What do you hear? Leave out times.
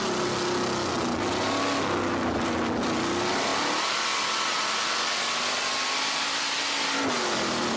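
RaceSaver 305 V8 sprint car engine heard from onboard at racing speed.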